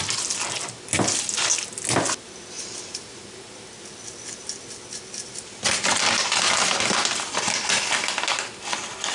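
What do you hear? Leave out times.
Kitchen handling sounds from making burger mix: a spoon tapping and clicking against a bowl and a sauce bottle.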